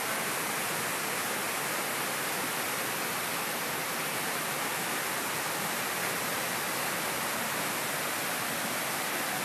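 Water cascading down the stepped tiers of a concrete park waterfall: a steady, even rush with no let-up.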